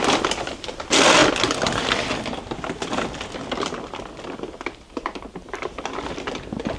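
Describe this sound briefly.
Footsteps crunching and shuffling over a debris-strewn floor, with plastic sheeting crinkling underfoot in irregular crackles and small knocks.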